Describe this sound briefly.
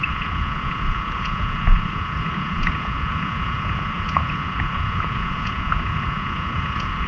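Underwater ambience picked up by a submerged GoPro camera: a steady muffled hiss over a low rumble.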